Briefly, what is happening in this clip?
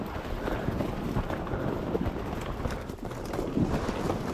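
A person's hurried footsteps on rough ground, a continuous run of scuffing and thudding steps.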